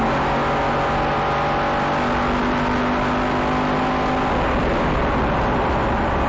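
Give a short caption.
Aston Martin Vantage engine heard from inside the cabin at speed, its revs rising and dropping several times as it accelerates out of corners and shifts or brakes, over a steady roar of tyre and road noise.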